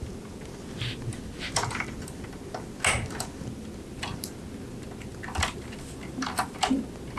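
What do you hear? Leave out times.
Irregular clicks, taps and rustling from PCIe power cables and their plastic connectors being handled and fitted to graphics cards, with a few sharper knocks.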